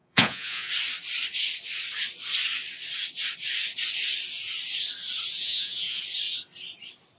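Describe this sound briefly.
Bare hands rubbing and smoothing a large sheet of paper over a gel printing plate, pressing it down so it lifts the paint.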